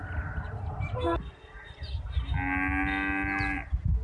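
A cow mooing once, one steady call about a second and a half long that starts past the middle, preceded about a second in by a short rising chirp. Low rumble on the microphone runs underneath.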